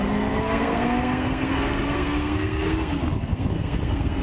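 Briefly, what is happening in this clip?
Honda CBR900RR's inline four-cylinder engine heard from on board while riding on track.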